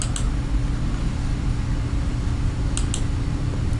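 Computer mouse button clicked twice, about three seconds apart. Each click is a quick double tick of press and release, over a faint steady low hum.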